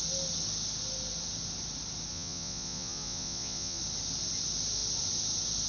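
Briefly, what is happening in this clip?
Chorus of Brood X 17-year periodical cicadas singing.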